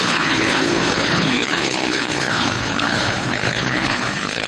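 Motocross bike engines revving hard as two bikes ride a dirt-track corner close together, their pitch rising and falling with the throttle.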